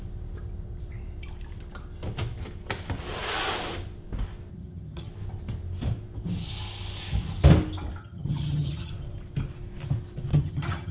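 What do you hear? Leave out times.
Kitchen sink work: the tap runs in short spells.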